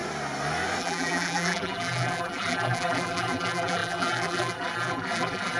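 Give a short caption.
Modified UAZ 4x4 on oversized BTR tyres revving hard in deep mud while trying to reverse out.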